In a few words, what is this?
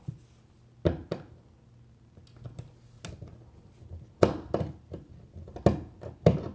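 screwdriver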